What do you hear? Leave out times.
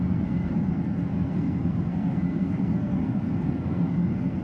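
Steady cabin roar inside a Boeing 747-400 descending toward landing: engine and airflow noise, strongest in the low range, with a faint thin whine above it.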